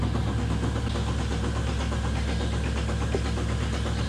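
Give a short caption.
Steady mechanical hum of milking-parlour equipment, the milking system's vacuum pump and machinery, running throughout. The hum changes level in steps several times.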